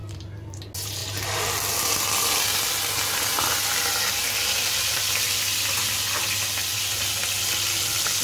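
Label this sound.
frying onions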